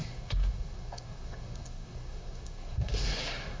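A few scattered clicks and taps of a computer mouse and keyboard, with a short soft rustle about three seconds in.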